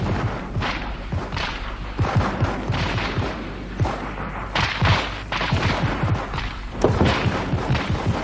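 Gunfire of a street battle: many irregular shots, several a second, overlapping and continuing throughout.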